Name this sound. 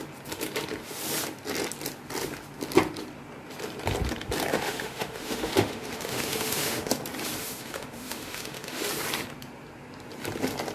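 plastic bag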